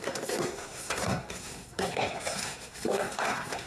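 Cardboard packaging being handled as items are taken out of a box: an irregular run of taps, scrapes and rustles, loudest near the end.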